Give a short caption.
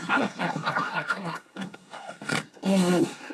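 Wordless drunken vocalizing: growl-like, animal-sounding voice noises and slurred sounds without clear words, mixed with laughter.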